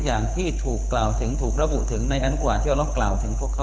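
A man speaking into a microphone, over a constant high-pitched whine and a low steady hum.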